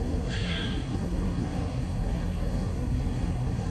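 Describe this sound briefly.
A steady low machine hum with evenly spaced pitched lines, over which a few sharp clicks and a brief rustle come from wires and a plastic connector being handled.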